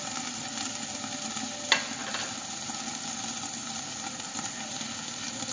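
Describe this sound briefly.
Sweet potato leaves with a little added water sizzling and steaming under the glass lid of a stainless steel wok, a steady hiss.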